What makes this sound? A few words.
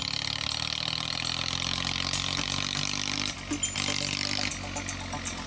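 tractor engine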